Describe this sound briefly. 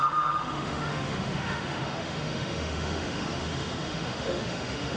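Busy street traffic with slow-moving cars and people talking nearby.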